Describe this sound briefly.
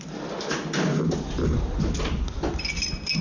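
Steel plow shims and washers clinking and jangling in scattered light clicks as they are handled and stacked onto a snow plow's skid-shoe post.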